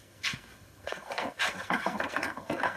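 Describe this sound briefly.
Scattered light clicks and knocks of toy cookware and wooden toy food being handled on a child's wooden IKEA play kitchen.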